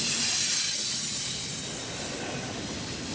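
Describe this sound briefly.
CSX intermodal train's double-stack container well cars rolling past: a steady rumble of wheels on rail, with scattered short, high wheel squeals.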